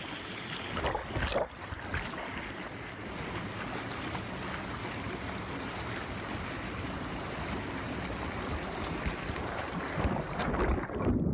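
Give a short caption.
Hot tub jets and air bubbles churning the water in a steady rush.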